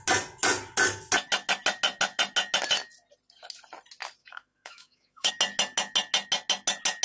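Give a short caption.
Hammer blows tapping a new needle roller bearing into a Honda XR200 swing arm pivot tube, metal on metal with a ringing note.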